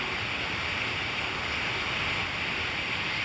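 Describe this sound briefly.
E2-series Shinkansen running through the station at about 215 km/h without stopping: a rushing noise of wheels on rail and air.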